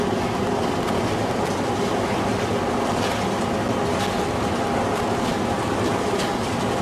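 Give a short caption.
Steady din of brick production-line machinery running, with a belt conveyor and its drive motors among it: a constant hum with scattered light clicks and rattles.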